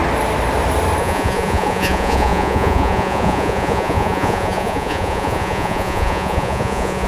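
Steady road traffic noise, a continuous rumble and hiss, with a few short, faint high chirps around one and a half and four and a half seconds in.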